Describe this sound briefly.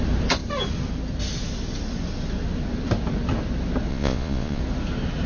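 Semi-truck diesel engine running with a steady low rumble, heard from inside the cab.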